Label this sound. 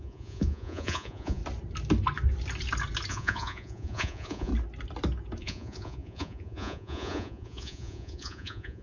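water splashing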